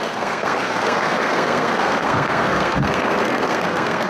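Audience applauding steadily, building up over the first second, with a single low thump about three seconds in.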